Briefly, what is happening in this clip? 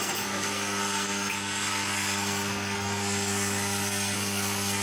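Vibration plate (vibratory bowl) feeder of a power plug crimping machine buzzing with a steady low hum as it feeds loose terminals down its track, with a few faint clicks from the machine.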